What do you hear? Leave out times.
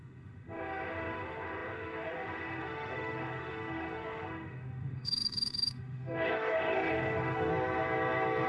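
A diesel freight locomotive's air horn sounds a series of long blasts as the train approaches. The last blast is held with short breaks while the train passes, over the low rumble of the engine.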